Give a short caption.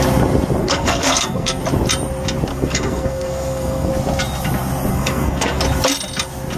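Kubota KX61-2 mini excavator's diesel engine running steadily under a steady whine, while the boom and bucket work. Scattered clanks and knocks run through it.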